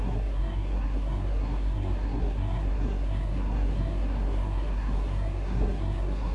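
Semi-truck's diesel engine and road noise heard inside the cab while cruising on the highway: a steady low drone with an even engine hum.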